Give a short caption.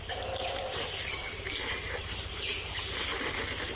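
Wet chewing and lip-smacking of someone eating soft braised pork with rice, with scattered short clicks like chopsticks against a bowl. A steady low hum runs underneath.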